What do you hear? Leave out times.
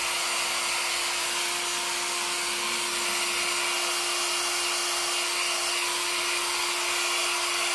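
Handheld hair dryer blowing steadily, a constant rushing of air over a steady motor hum, used to push wet acrylic paint outward into a bloom.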